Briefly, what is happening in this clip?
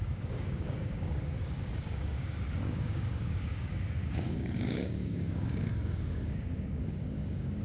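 Harley-Davidson V-twin motorcycle engines rumbling in a group ride, revved up and down several times, with a few short sharp cracks.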